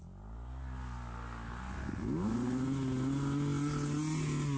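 Enduro dirt bike engine revving. The pitch climbs gently at first. About two seconds in, the throttle is opened hard and the engine runs high and loud for about two seconds. Near the end it falls away as the throttle is closed.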